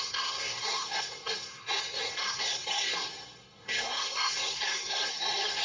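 Telolet horn on a bus: a multi-trumpet air horn playing a quick tune of changing notes, several tones sounding together. It fades out a little after halfway and starts again with a falling slide in pitch.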